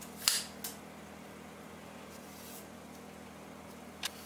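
A few short sharp clicks and taps, the loudest about half a second in with a brief ring, another just before a second in and one near the end. They come from a tape measure, a spirit level and a marker being handled against a clamped stainless steel tube, over a steady low hum.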